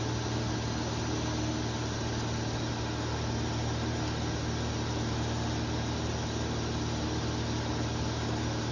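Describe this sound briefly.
Zlín 42 light aircraft's piston engine and propeller running at a steady, even pitch.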